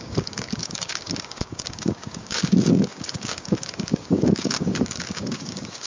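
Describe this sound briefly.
A ramen packet crinkling and crackling as it is handled and torn open by hand, in many quick irregular crackles.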